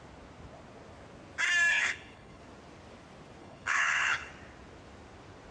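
A young crow calling: two harsh caws, each about half a second long, about two seconds apart.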